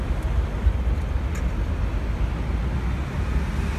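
Boeing E-3A Sentry's four TF33 turbofan engines at takeoff power during the takeoff roll, heard from a distance as a steady low rumble.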